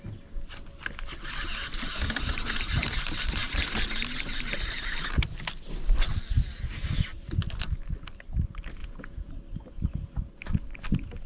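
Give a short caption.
Baitcasting reel being cranked to retrieve line.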